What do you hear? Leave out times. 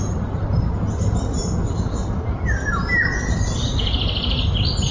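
Wild birds calling.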